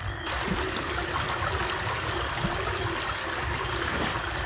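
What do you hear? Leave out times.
Steady rush of flowing water, like a small stream or field ditch running, with no other event standing out.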